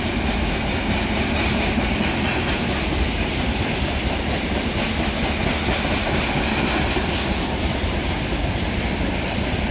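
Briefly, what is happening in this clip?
Freight train wagons rolling past: a steady loud rumble of steel wheels on the rails, with the clickety-clack of wheels over the rail joints.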